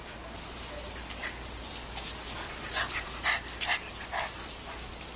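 Dogs yipping while playing: a quick run of short, high yips about halfway through.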